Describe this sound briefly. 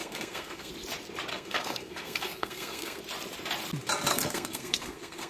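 Stainless-steel bowls and plates clinking and knocking as garlic and onion are peeled into them, with scattered sharp clicks.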